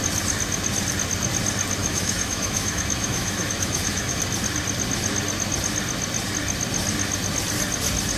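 Screw conveyor running empty, its helical screw turned by an electric motor through a worm gearbox: a steady mechanical running noise with a high tone that pulses evenly several times a second.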